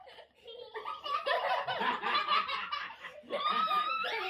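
Two children and a man laughing together, loud, with a quieter moment before the laughter breaks out about a second in.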